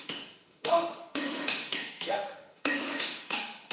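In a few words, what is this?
sledgehammer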